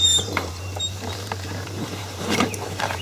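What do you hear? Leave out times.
Outdoor ambience of birds chirping over a steady high insect drone, broken by a few loud knocks and rattles from the wheelchair-to-tractor-seat transfer.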